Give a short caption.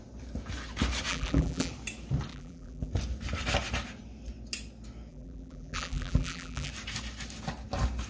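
Chef's knife slicing cooked chicken breast into lengthwise strips on a thin plastic cutting mat, with a fork holding the meat. The blade scrapes and taps the mat in irregular clusters of strokes.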